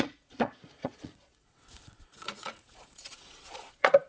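Plywood speaker cabinet parts knocking and tapping as they are handled and fitted together: several sharp wooden knocks in the first second or so, then softer scattered taps.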